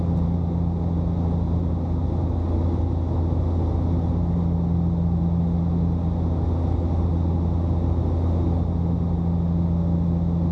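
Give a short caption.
Cabin of a Bombardier Dash 8 Q400 turboprop in flight, seated beside the propeller: the loud, steady drone of its Pratt & Whitney PW150A engines and six-bladed propellers.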